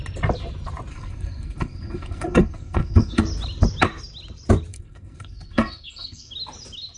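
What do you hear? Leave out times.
Hand-forged chef knife chopping through mutton and light rib bone onto a wooden cutting board: scattered sharp knocks, most of them in two clusters. Small birds chirp in quick repeated runs in the background.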